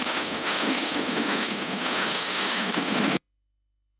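Insects calling outdoors in one steady high note, with a few faint ticks, cutting off suddenly into total silence about three and a half seconds in.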